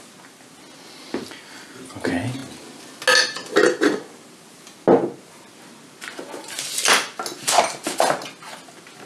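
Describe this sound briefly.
Small hard parts and tools being handled and set down on a workbench: a run of light clicks and taps.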